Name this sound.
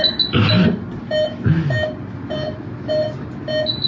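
patient monitor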